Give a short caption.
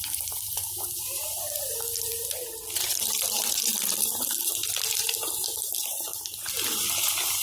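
Bread-crumb-coated potato patties deep-frying in hot oil.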